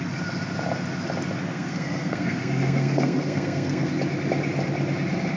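Lifted Dodge Ram pickup's engine running with a steady low rumble as the truck drives slowly, a little louder about two and a half seconds in, with one sharp tick shortly after.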